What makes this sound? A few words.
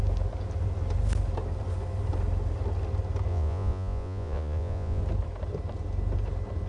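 vehicle engine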